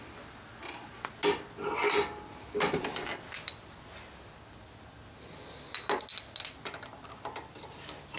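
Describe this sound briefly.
Small metal motorcycle water-pump parts, a gear and its shaft, clinking and knocking as they are handled and worked on, in three short clusters of sharp metallic knocks.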